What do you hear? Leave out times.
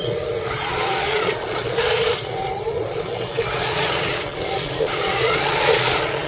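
Electric motors and gearboxes of a radio-controlled Huina wheel loader whining in repeated short runs, some rising in pitch, as it drives and works its bucket. Gravel and soil crunch under the tyres and bucket.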